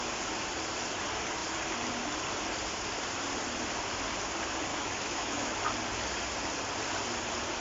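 Shallow stream flowing steadily: an even rush of running water, with one small click about six seconds in.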